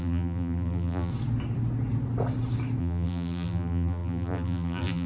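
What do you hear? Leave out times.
Drinking an iced drink from a plastic cup, with faint, widely spaced swallowing clicks over a steady low hum.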